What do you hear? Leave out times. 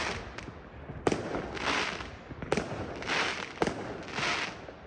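Fireworks going off.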